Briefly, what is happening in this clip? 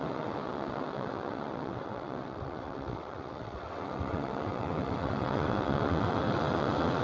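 Small waves breaking and washing up a sand beach.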